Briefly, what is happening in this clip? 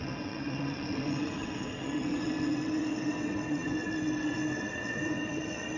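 Red double-deck S-Bahn train pulling out and rolling closer.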